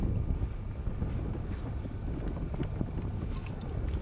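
Wind buffeting the microphone of a sailing yacht under way, over the wash of water along the hull, with a few faint clicks.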